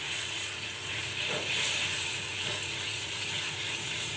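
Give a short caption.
Squid pieces sizzling steadily in a little oil in a nonstick frying pan, with a few sharp knocks scattered through.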